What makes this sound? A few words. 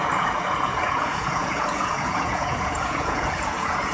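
flowing water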